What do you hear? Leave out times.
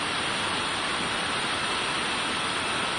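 Home-built jet engine running with a loud, steady rushing noise and a thin whine that glides slowly lower in pitch.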